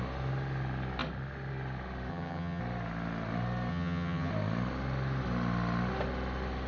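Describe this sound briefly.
Thomas LB 85 skid steer loader running steadily as it digs soil with its bucket. The engine note dips briefly several times, and a higher wavering whine runs over it.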